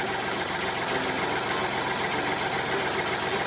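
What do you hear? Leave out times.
L&T Case backhoe loader's diesel engine running steadily under load as the hydraulic arm digs and lifts wet soil, with a rapid, even ticking over the engine note.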